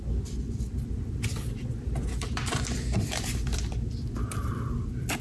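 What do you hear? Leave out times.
Light handling noises: foil-wrapped trading card packs rustling and crinkling as they are picked over, with scattered small clicks and taps.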